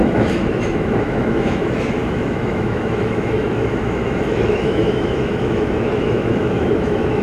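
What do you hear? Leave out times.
Tokyo Metro Ginza Line 1000 series subway car running through a tunnel between stations, heard from inside the car: a steady rumble of wheels on rail and running gear.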